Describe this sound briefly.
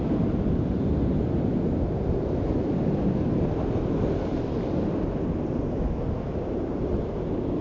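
Ocean surf breaking and washing over a rocky shore ledge, a steady churning rush with wind buffeting the microphone.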